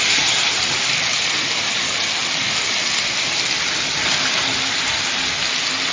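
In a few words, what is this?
frying chicken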